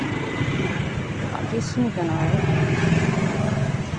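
Street traffic noise: scooter and motorcycle engines running, with people's voices mixed in.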